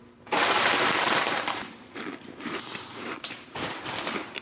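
Plastic snack bag crinkling as a hand grabs and turns it, loudest for about a second and a half near the start, then softer rustles and crackles.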